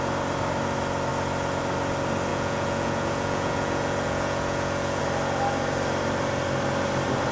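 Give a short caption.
A steady mechanical drone, like an engine or motor running without change, with faint voices in the background.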